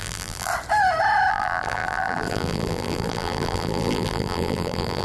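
A rooster crowing once, a single drawn-out call held for about two seconds that falls away at the end. After it comes a steady low bubbling and crackling from a large pan of ramen boiling hard.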